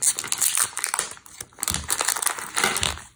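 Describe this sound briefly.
Foil booster-pack wrapper being torn open and crinkled by hand.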